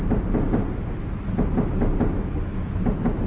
Under Hackney Road Bridge, London, UK - Bridge
Under the bridge carrying the railway . There are traffic lights here and frequent trains above.
Mix Pre 6 II with 2 x Sennheiser MKH 8020s